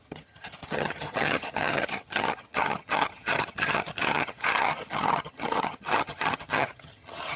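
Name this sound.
sponge scratching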